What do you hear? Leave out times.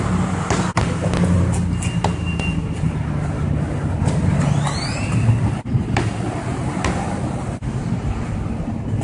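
A basketball bouncing on a hard outdoor court.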